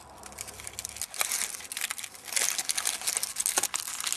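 Foil wrapper of a chocolate surprise egg crinkling and tearing as it is peeled off by hand, a dense run of small crackles that gets busier about two and a half seconds in.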